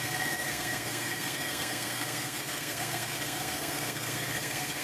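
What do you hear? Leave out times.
A motor or engine running steadily, a constant hum with a high whine on top and a few brief dips in level.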